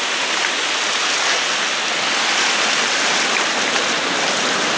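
Floodwater rushing out through the open chutes of a river dam, a steady loud rush of whitewater; the river is swollen and running about three feet above normal.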